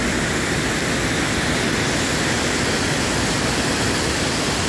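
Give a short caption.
Large waterfall pouring over a wide rock ledge: a steady, even rush of falling water that does not change.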